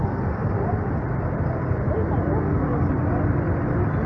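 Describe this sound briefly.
Massey Ferguson farm tractor's diesel engine running steadily at low revs as it slowly pulls a float, with people chatting around it.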